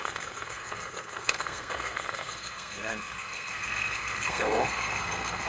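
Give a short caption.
Window-type air conditioner switched on after reprocessing.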